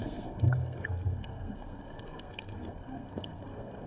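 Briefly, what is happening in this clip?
A scuba diver breathing through a regulator, heard underwater. Exhaled bubbles gurgle and rush.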